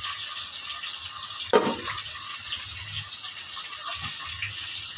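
Dried shrimp frying in hot oil in a pan, a steady sizzling hiss, with a single sharp knock about two seconds in.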